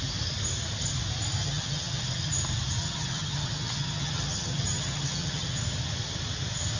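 Steady outdoor background noise with a low rumble, dotted with faint, short high-pitched chirps every second or so.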